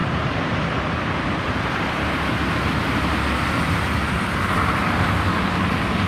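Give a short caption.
Steady distant roar of a Boeing 737-800's CFM56 jet engines as the airliner draws away on final approach, blended with road traffic noise.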